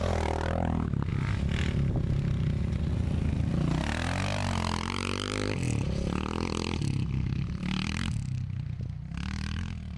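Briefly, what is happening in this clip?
Single-cylinder Kawasaki KLX dirt bike (a big-bore KLX700R build) ridden hard, the engine revving up and down through the gears as it comes near.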